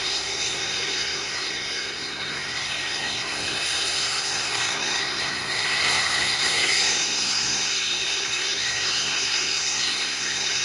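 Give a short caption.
Electric angle grinder with an abrasive disc grinding into the steel ball-socket housing of a tie rod end: a steady, loud grinding hiss with a faint motor whine that rises and falls a little as the disc bites into the metal.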